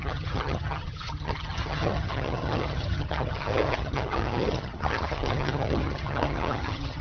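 Bare feet wading through shallow muddy water, with irregular splashing and sloshing at each step.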